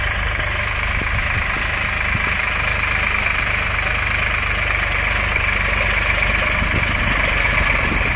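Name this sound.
tractor engine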